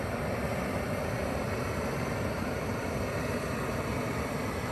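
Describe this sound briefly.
Propane weed-burner torch burning at full flame.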